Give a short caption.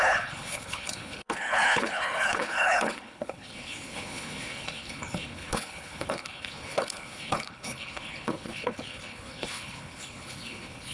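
A cleaver chopping through raw chicken and bone onto a wooden cutting board in about a dozen sharp, irregular strikes, the loudest sounds.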